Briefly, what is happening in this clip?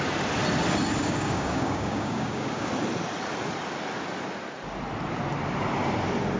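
Busy street traffic: vans, a truck and cars passing and idling.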